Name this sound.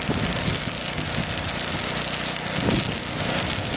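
welding arc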